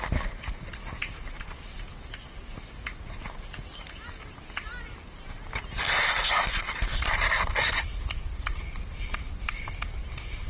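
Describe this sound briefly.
Moving bicycle and its mounted camera rattling over a bumpy paved path.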